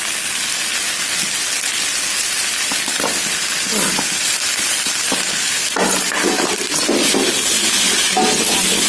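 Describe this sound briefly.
Diced tempe, just coated in sweet soy sauce, sizzling steadily in a wok.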